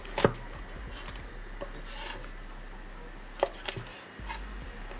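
Kitchen knife chopping purple sprouting broccoli stalks on a wooden cutting board: a few sharp knocks of the blade hitting the board, the loudest about half a second in and two close together near four seconds in.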